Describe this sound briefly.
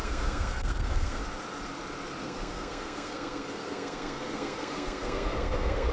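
Diesel engines of road rollers running as a pneumatic-tyre roller and a steel-drum roller work over fresh asphalt, with a low rumble.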